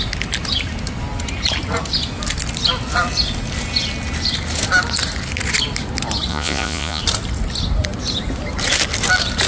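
Canada geese giving short, repeated calls over a steady low rumble.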